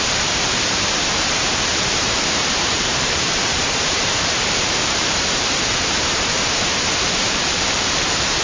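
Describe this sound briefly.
Loud, steady hiss of static, strongest in the high frequencies and unchanging throughout, with no match sounds heard through it.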